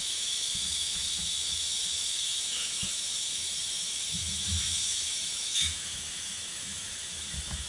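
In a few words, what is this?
spray foam gun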